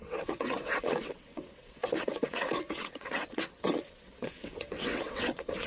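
Metal spoon stirring and scraping thick fish-curry masala around a metal pot over a wood fire, with irregular knocks of the spoon against the pot and the masala sizzling underneath.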